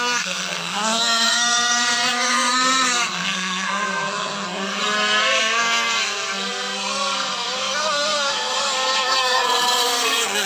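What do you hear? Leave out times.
Several remote-control racing powerboats' small engines running at high revs together, their pitches rising and falling as the boats pass and turn on the course.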